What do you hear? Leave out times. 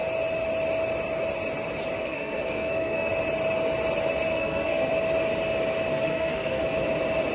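Giana heavy-duty lathe running, its carriage travelling along the bed under power longitudinal feed: a steady mechanical hum with a constant whine over it.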